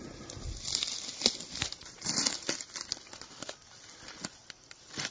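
Footsteps pushing through dry weeds and brush: irregular crackling and rustling of dead stalks and sticks underfoot, coming in uneven bursts.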